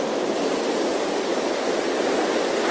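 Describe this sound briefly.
Ocean surf breaking on a sandy beach: a continuous wash of water that swells as each wave crashes and runs up the shore.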